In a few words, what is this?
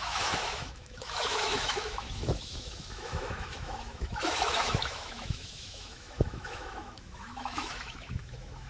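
ocean waves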